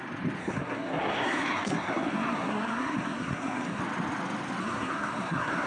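A car door shut once, a single sharp knock about two seconds in, over a steady rushing noise.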